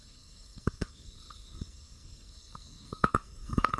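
Teeth biting into a brittle, chalk-like stick: a few faint crackles, then sharp cracks about three seconds in as a piece snaps off, followed by a short run of crunching.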